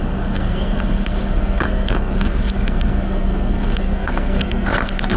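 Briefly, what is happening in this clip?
Mercedes-Benz Citaro C2 city bus engine idling, a steady low hum.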